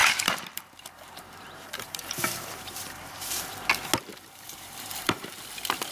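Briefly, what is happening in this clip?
Hatchet and axe chopping dry firewood and branches on a wooden block: sharp single wooden chops at irregular intervals, some louder than others.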